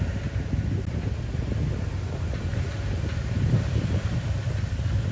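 Four-wheel-drive vehicle working over a steep, rutted off-road track: a low, uneven engine and drivetrain rumble.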